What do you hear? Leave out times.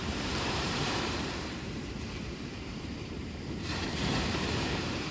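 Small sea waves breaking and washing up a sandy beach.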